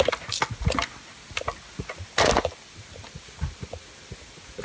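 Soft footsteps and handling rustle of a carried phone camera, with scattered quiet thumps and one louder thump about two and a half seconds in.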